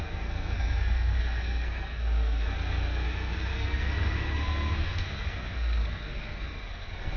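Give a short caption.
Onboard sound of an indoor rental go-kart's engine at racing speed, heard from the kart itself. Its note rises again and again as it accelerates along each straight and drops off into the next corner, over a heavy low rumble.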